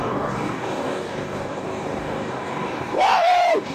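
Small 100cc go-kart engine running at speed under a ride-on sofa, with steady road and wind noise. Near the end comes a loud, high-pitched yell lasting under a second.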